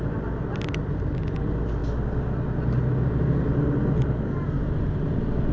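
Mercedes-Benz Citaro city bus's rear-mounted diesel engine running at a standstill, a steady low hum that slowly grows louder, with a few sharp clicks.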